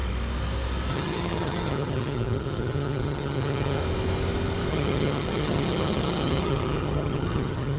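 Motorcycle running steadily while under way, a constant low engine drone with an even rush of road and wind noise over it.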